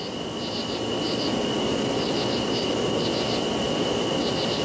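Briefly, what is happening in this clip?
Chirping insects in short repeated groups over a steady high whine and hiss, fading in gradually from near silence.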